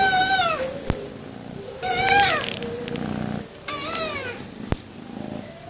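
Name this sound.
cat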